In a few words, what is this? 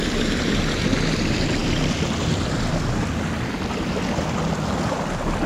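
boat hull water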